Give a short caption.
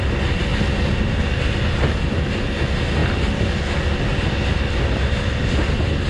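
Small fishing boat running at speed: the steady drone of its engine mixed with the rush of water off the hull and wake, with heavy wind noise on the microphone.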